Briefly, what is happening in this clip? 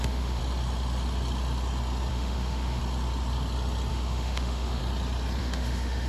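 Diesel engine of a Grove RT60 rough-terrain crane running steadily at low revs, an even low drone with no change in pitch.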